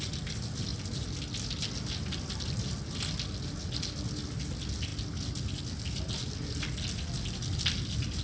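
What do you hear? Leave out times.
Steady rain falling, a dense even hiss scattered with many small drop ticks over a low rumble.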